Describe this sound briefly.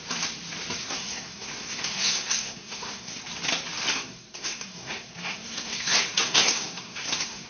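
Five-and-a-half-week-old puppies playing and wrestling: irregular scuffling and scratching of small claws and paws on a hard floor, with toys and bedding being knocked about.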